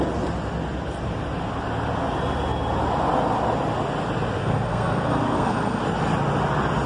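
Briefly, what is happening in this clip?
Steady outdoor background rumble.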